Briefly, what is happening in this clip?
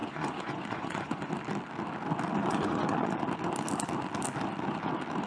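Oxy-acetylene torch flame hissing steadily while heating an aluminum fin so that it can be bent.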